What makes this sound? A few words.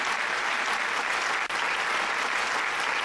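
applause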